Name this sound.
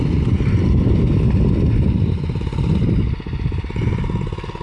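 mini bike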